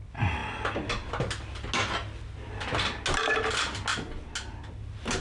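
Metal hand tools clinking and rattling against metal engine parts in several short bursts, as a 10 mm fastener on a cold air intake is tightened.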